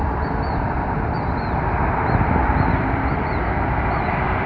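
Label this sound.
bird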